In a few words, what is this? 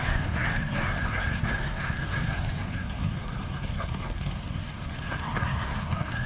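duck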